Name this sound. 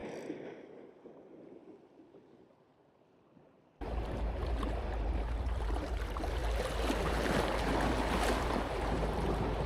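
waves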